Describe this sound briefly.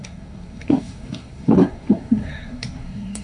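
Metal knocks and clicks of an aluminium motorcycle carburetor body being handled and set down on a concrete floor while a long screwdriver works a screw in it.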